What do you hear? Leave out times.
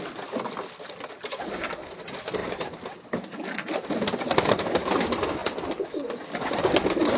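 Domestic pigeons cooing in a small enclosed loft, with wing flaps and scratchy clicks among them.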